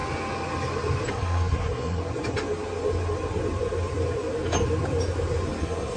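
A lathe running steadily, with a continuous low hum and a few faint clicks from the work.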